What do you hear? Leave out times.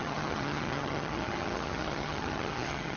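Traffic and crowd noise with a murmur of voices.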